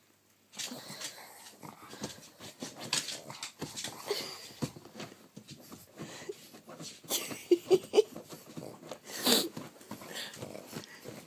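A pug's short vocal and breathing noises at close range, starting about a second in, with a quick run of short higher notes near eight seconds and the loudest sound about nine and a half seconds in.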